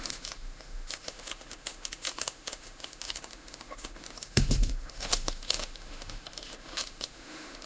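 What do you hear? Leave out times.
Foil trading-card booster packs being torn open and crinkled, with cards being handled: irregular crackling and rustling.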